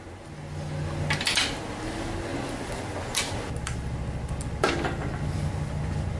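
Metal clinks and knocks from head bolts and an aluminium cylinder head being taken off an engine block: a quick cluster of clinks about a second in, a single clink, then a sharp ringing knock about four and a half seconds in. A steady low hum runs underneath.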